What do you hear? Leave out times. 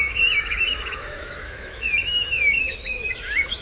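Mistle thrush singing from a tree: short, fluty phrases repeated with pauses between them. Other birds, among them rooks, jackdaws and blue tits, call in the background.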